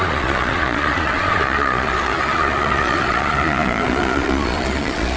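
Jeep Wrangler Rubicon's engine at low revs as it crawls over a steep off-road demo ramp, under the steady low rumble and crowd din of a large exhibition hall.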